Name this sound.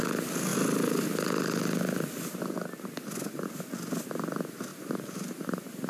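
cat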